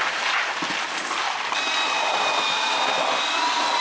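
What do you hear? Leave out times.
Dry sand and gravel poured from bags into a plastic bucket and tub, a steady gritty rushing with rustling and knocks of handling.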